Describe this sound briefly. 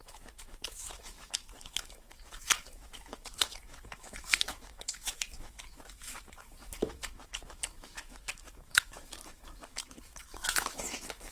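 Raw apples being bitten and chewed.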